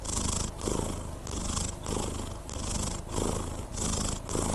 Sound effects > Animals
Pearl Purring
Subject : Pearl the cat, middle aged and a slightly chonky. Date YMD : 2025 November 21 Location : Albi 81000 Tarn Occitanie France. Hardware : Dji Mic 3 as mic and recorder. Weather : Processing : Trimmed and normalised in Audacity.
animal, cat, dji, feline, female, indoor, mic-3, mic3, middle-aged, pet, puring, purr, purring